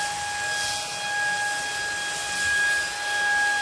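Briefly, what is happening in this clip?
Handheld cordless wet-dry vacuum cleaner running steadily: a high, steady motor whine over a rushing hiss of air, swelling and dipping a little in loudness.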